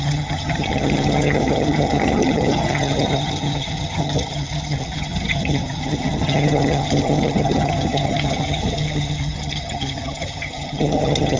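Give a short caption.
Scuba diver breathing through a regulator underwater.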